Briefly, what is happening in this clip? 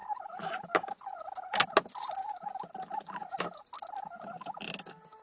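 Workbench handling noise.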